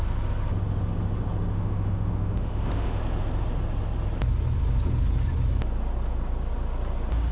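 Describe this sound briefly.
A small fishing boat's engine runs steadily while the boat is under way, a low, even drone.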